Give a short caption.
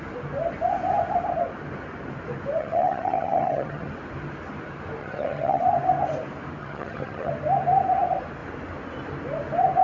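A dove cooing.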